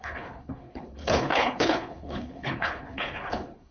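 Table football in play: a quick run of hard knocks and clacks as the ball is struck by the rod-mounted figures and knocks about the table, loudest between about one and two seconds in.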